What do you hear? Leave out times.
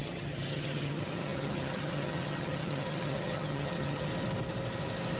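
Helicopter in flight: a steady rotor and engine drone with a constant whine over it.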